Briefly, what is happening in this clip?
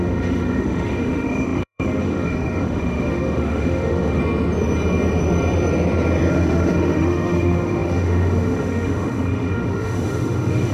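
A COASTER commuter train of bilevel coaches moving slowly past at close range.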